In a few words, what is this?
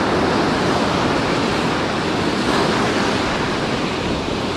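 ocean surf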